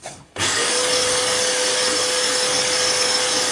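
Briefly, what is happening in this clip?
Random orbital sander with dust extraction, quiet but for a few faint clicks.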